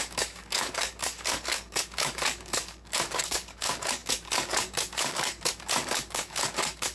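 Nerf Raider CS-35 pump-action dart blaster pumped and fired over and over: a fast, even run of plastic clacks, about four a second, without a jam.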